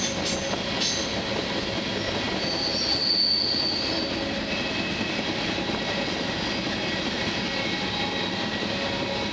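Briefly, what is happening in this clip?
Freight train rolling along, heard from on board a moving car: loud, steady rumble and rattle of the cars and wheels.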